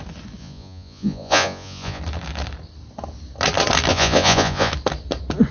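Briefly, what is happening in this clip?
A plastic tub and lid being handled and dry cat kibble tipped and rattled out of the tub.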